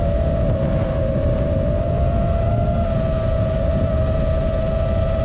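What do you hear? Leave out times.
FPV quadcopter's motors and propellers whining at a steady pitch in cruise, with wind rushing over the onboard microphone.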